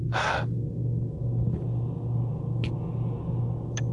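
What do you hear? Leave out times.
Low, steady purring that pulses gently.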